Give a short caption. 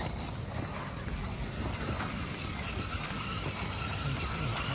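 The Hobbywing Fusion Pro brushless motors of a motor-on-axle RC rock crawler whine as it inches up stone steps, the pitch wavering with the throttle. Scattered clicks are mixed in.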